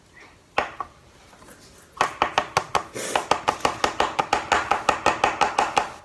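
Rapid tapping of a small plastic bottle as guar gum powder is shaken out of it into a plastic cup. There is a single knock about half a second in, then an even run of about six taps a second for some four seconds.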